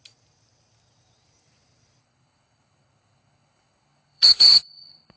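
Two short, loud, high whistle blasts about four seconds in, calling the dog back across the field. Crickets chirr steadily underneath.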